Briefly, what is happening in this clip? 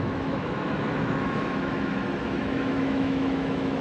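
Large car ferry's machinery and ventilation running at berth: a loud, steady rushing noise with a constant low hum.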